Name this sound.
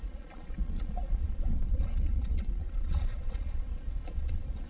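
water lapping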